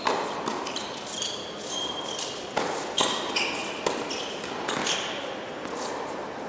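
Tennis ball struck back and forth with rackets in a doubles rally, a string of sharp pops, with sneakers squeaking on the indoor hard court between shots.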